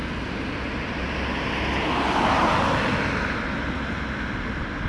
Sound effects > Vehicles
Car 2025-10-27 klo 20.13.00
Sound recording of a car passing by. Recording done next to Hervannan valtaväylä, Hervanta, Finland. Sound recorded with OnePlus 13 phone. Sound was recorded to be used as data for a binary sound classifier (classifying between a tram and a car).
Finland, Car, Field-recording